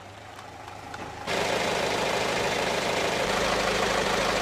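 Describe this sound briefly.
A car's engine idling while its tyre rolls over and crushes hard plastic toys.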